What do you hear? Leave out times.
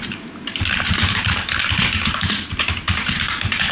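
Fast typing on a computer keyboard.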